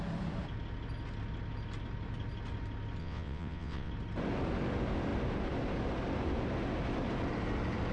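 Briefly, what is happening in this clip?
Heavy farm machinery engines running steadily, in several clips joined by abrupt cuts.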